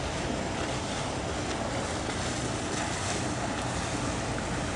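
Outboard motor of a small center-console boat running steadily as it passes on the river, with water washing and wind buffeting the microphone.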